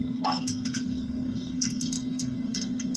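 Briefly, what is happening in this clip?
Scattered light clicks and taps of a utensil and crinkling foil as salsa is spooned over chicken on aluminium foil.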